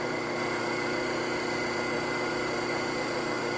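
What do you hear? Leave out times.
Taig benchtop metal lathe running steadily, giving a constant hum and whine at a few fixed pitches. A few light clicks come through as the tooling is handled.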